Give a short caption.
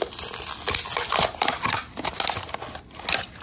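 A Hot Wheels blister pack, its plastic bubble and cardboard backing card, being torn open by hand.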